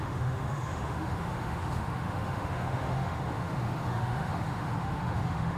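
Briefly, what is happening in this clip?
Steady low hum of motor vehicle traffic on a city street.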